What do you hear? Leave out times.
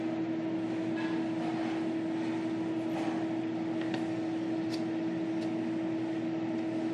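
A steady mechanical hum at one constant pitch, over an even background noise.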